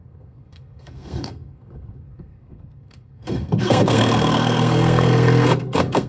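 Cordless drill running into a wooden strip overhead: a short burst about a second in, then a longer, loud run of about two seconds starting about three and a half seconds in, ending in two brief bursts.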